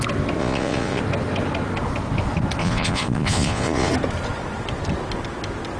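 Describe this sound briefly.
Gustav Becker wall clock's escapement ticking at an even beat.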